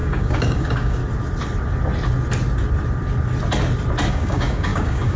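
Dry-erase eraser wiping marker off a whiteboard, faint, with a few light knocks against the board, the loudest about three and a half seconds in, over a steady low room hum.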